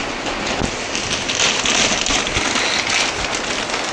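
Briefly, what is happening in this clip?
Plastic sacks rustling and crinkling as they are pulled and handled.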